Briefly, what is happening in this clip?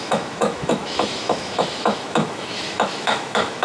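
Gränsfors Bruks mini hatchet making a quick run of short chopping cuts into a small wooden stick, cutting a guy-line notch into a tent peg.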